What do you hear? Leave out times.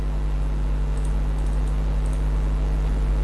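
Steady low electrical hum with a buzzy edge, growing gradually louder, with a few faint ticks on top.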